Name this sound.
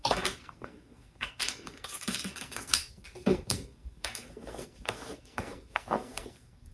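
hair handling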